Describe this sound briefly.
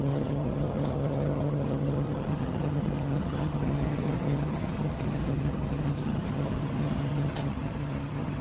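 Bus engine and road noise heard inside the passenger cabin while driving. There is a steady low drone whose engine tones drift slightly in pitch as the speed changes, with a few short rattles.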